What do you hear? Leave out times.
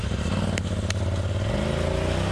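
Arctic Cat Wildcat side-by-side's engine working up a rocky hill climb.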